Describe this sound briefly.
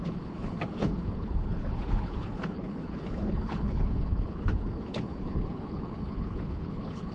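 A small fishing boat's engine running steadily under wind and water noise, with sharp knocks and rattles of lobster pots being handled on deck.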